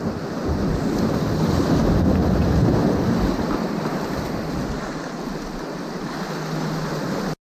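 Ocean swells washing and breaking against the jetty's rock boulders, with wind buffeting the microphone; the wash swells up about two to three seconds in. The sound cuts out completely for a moment near the end.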